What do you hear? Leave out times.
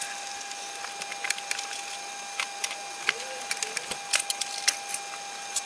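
Metal lathe running with a steady whine while a twist drill fed from the tailstock bores into a spinning aluminium bar, with scattered ticks and two short scraping bursts from the cut.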